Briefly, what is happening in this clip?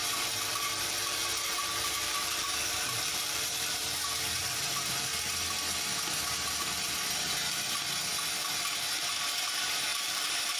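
Vibratory bowl feeder running, with a mass of small steel bike chain pins chattering against the steel bowl and along its spiral track. It is a continuous, even metallic rattle with a steady hum underneath.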